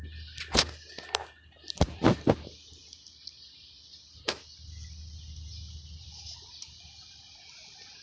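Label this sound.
garbage truck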